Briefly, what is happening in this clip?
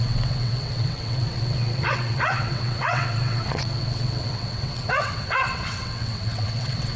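A dog barking off and on, short barks in runs of two to a dozen, over a steady low hum.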